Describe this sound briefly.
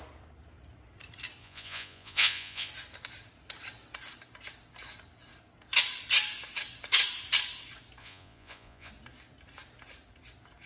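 Sharp metallic clicks from hand work on an Audi R8 front shock absorber.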